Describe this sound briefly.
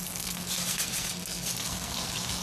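Eggs and sausages sizzling on a flat-top griddle, with a utensil scraping and tapping the griddle now and then and a steady low hum underneath.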